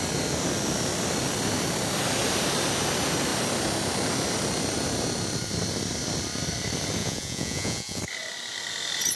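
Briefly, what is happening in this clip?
Abrasive chop saw cutting steel tube: a low hum with a few clicks and knocks.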